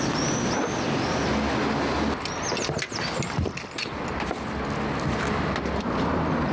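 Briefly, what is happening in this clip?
Doors and tailgate of a small Citroën hatchback being opened and handled.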